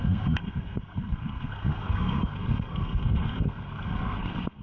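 Muffled underwater rumble of moving water with irregular soft knocks, as picked up by a camera microphone submerged in a pool.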